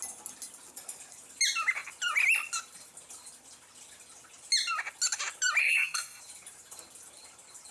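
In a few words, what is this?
cockatiel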